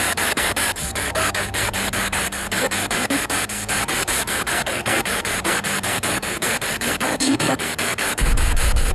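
Spirit box, a radio that rapidly sweeps through stations, hissing with static chopped several times a second, with brief fragments of radio voices that the listener is trying to hear as a spirit's reply. A louder low rumble joins near the end.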